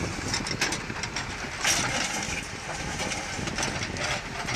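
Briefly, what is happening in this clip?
Backhoe loader's diesel engine running as its rear bucket scrapes and drags soil and stones across the rocky ground. Scattered sharp knocks and clatters of rock come through.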